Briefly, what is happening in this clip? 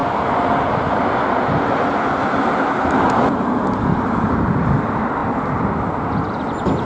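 Outdoor road traffic noise.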